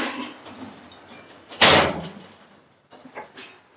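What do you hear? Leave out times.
Sharp metal bangs from the steel loading skip of a lift concrete mixer as it is handled and raised up its hoist mast: three impacts.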